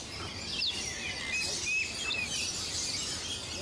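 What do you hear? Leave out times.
Birds chirping and calling in a dense, continuous chorus of short high chirps.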